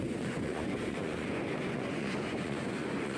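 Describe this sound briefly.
Small Caribbean waves washing up over sand at the water's edge, over a steady low rumble of wind on the microphone.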